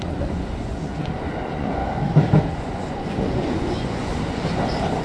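Kintetsu electric express train running, heard from inside the front car as it gathers speed just after leaving the station: a steady low rumble, with wheels clacking twice over a rail joint about two seconds in.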